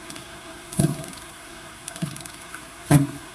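Mostly quiet room tone with a few faint, short taps, the clearest about one and three seconds in: a fingertip tapping the glass touchscreen of an Asus Zenfone 2 smartphone.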